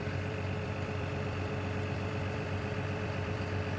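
CAT M316D wheeled excavator's diesel engine idling steadily, an even low hum with no change in speed.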